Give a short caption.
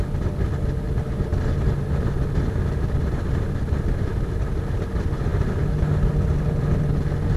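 Car driving at highway speed, heard from inside the cabin: a steady low rumble of engine and road noise.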